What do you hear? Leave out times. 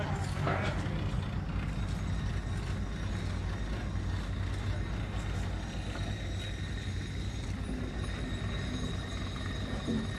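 Diesel engine of road-works machinery running steadily, a continuous low drone.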